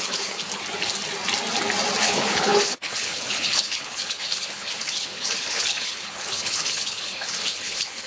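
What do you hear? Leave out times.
Water dripping and trickling in a dense, steady patter of drips.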